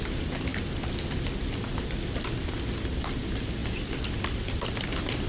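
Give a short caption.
Snow sounds: a steady soft hiss with many scattered light crackles and ticks, even throughout.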